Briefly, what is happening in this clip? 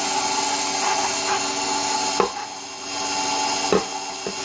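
KitchenAid stand mixer running, its flat beater churning thick oatmeal cookie dough in a stainless steel bowl as ground oats are beaten into the creamed butter, sugar and egg. A steady motor whine with fast, even knocking from the beater.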